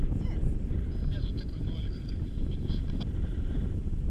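Airflow buffeting the camera's microphone in flight under a tandem paraglider, heard as a steady low rumble.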